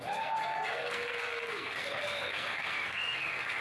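Audience applauding steadily after a speech line, with a few cheers and a whistle rising above the clapping.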